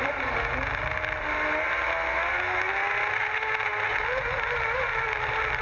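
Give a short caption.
Kart cross buggy's motorcycle engine racing, heard from on board: the revs climb and fall repeatedly through gear changes and corners, with sudden drops in pitch at each shift. Heavy wind and road noise on the mounted camera runs underneath.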